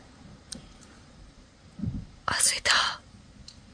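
A person whispering a brief phrase about two and a half seconds in, over quiet room tone.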